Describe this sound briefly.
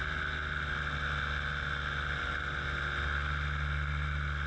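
Paramotor's Radne Raket 120 two-stroke engine and propeller running steadily in flight.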